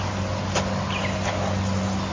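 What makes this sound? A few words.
bird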